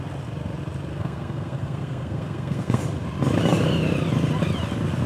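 Several off-road motorcycles' engines running at low speed as the bikes pick their way through mud, growing louder about three and a half seconds in as they come closer.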